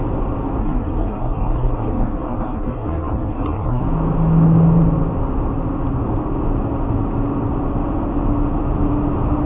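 Road and engine noise from inside a vehicle cruising on a highway: a steady rushing hum. About three and a half seconds in, a low, even drone sounds for a second and a half, the loudest moment.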